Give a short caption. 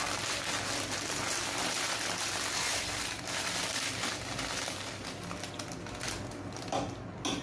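Plastic packet of dry vermicelli crinkling as it is squeezed and shaken out over a pot of milk, the brittle strands crackling as they break.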